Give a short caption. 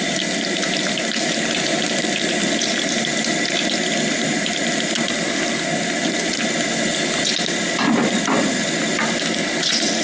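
Bacon sizzling in a frying pan on a Coleman dual-fuel camp stove: a steady hiss with scattered small pops and the light clicks of a fork and spatula against the pan.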